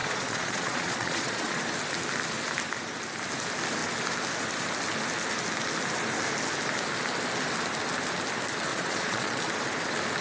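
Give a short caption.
Heavy rain falling steadily as a dense, even hiss.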